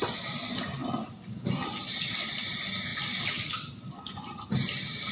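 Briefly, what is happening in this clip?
Tap water running into a ceramic vessel sink while soapy hands are rinsed under it. The flow stops and starts several times.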